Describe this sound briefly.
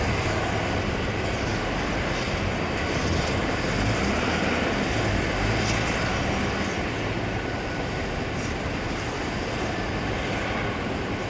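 Twin-turbine Eurocopter EC135 medevac helicopter running on a rooftop helipad with its rotor turning, a steady drone.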